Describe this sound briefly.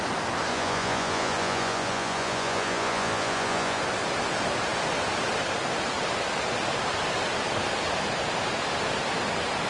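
Waterfall cascades pouring over granite ledges into a river pool: a loud, steady rush of falling water.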